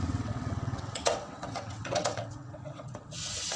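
Rubbing and scraping noise with several sharp clicks, ending in a short hiss near the end.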